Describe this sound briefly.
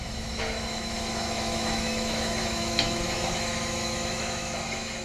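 Steady machinery hum with a high whine from a work ship's engines and deck machinery.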